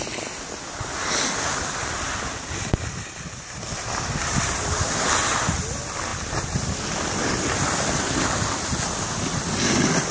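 Skis sliding and scraping over packed snow, a steady hiss that swells and fades, mixed with wind rumbling on the microphone of a camera skiing along behind.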